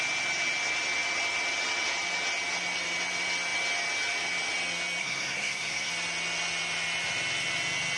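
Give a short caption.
Bosun AG100BL cordless brushless angle grinder cutting into a rusty steel plate with a cut-off disc: a steady high whine over grinding noise, the motor holding its speed under load without cutting out.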